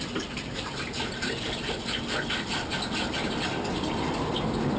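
Water poured from a gallon jug into a Dutch oven, glugging out of the jug's neck in quick, even pulses that ease off after about three and a half seconds. Faint.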